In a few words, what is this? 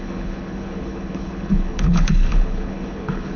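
computer keyboard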